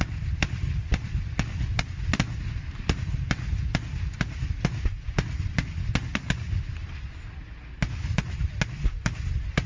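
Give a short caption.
Daytime fireworks display.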